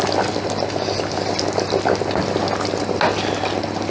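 Sambal buncis (green beans and chicken in chili sauce) bubbling and spitting softly in a stainless steel pot as it cooks down until dry, with a wooden spoon stirring through it and knocking the pot twice, about two and a half and three seconds in.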